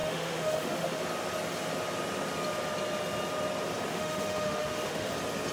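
Diesel Case 721G wheel loader running a front-mounted snowblower attachment while it throws snow, a steady mechanical running sound with a faint high whine.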